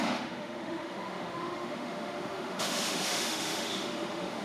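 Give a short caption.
London Underground S Stock train at the platform.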